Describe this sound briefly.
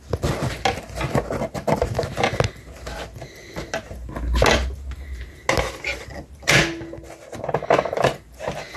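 Handling noises at a sewing machine, fabric rustling and small irregular clicks.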